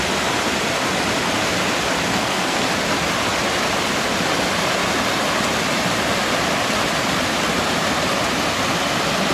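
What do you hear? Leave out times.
Steady rushing of water from a small waterfall and a shallow stream running over rocks.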